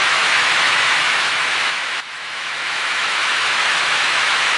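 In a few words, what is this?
rain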